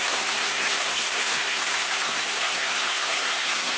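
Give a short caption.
Small mountain stream running over rocks: a steady rush of water.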